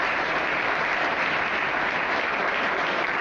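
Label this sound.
applause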